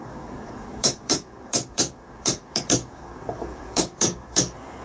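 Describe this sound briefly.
Light, sharp metal-on-metal taps in short runs of two to four: a rod set in a casting pattern being rapped with a small metal tool to loosen the pattern in the sand mould before it is drawn out.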